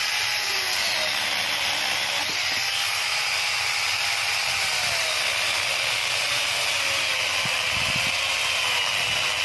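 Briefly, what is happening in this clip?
Electric angle grinder fitted with a chainsaw attachment, running continuously while it cuts mango branches.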